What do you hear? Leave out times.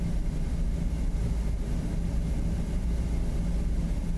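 Steady, loud, low cabin rumble of a Boeing 777-300 with its Rolls-Royce Trent engines running, heard from inside the passenger cabin, with a few steady low hums and no rise or fall.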